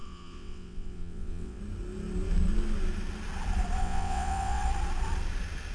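Car engine revving hard as the car launches from a standing start and accelerates, with heavy wind rumble on the fender-mounted microphone. A high squeal sits over it for about a second and a half in the middle.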